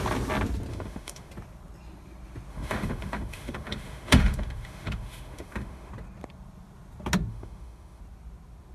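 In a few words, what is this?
handling noise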